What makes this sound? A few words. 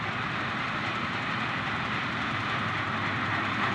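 combine harvester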